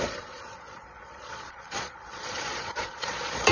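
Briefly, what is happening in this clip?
Soaked basmati rice being stirred with a metal spatula into chicken frying in oil in a pot: a steady sizzle with scraping and short knocks of the spatula.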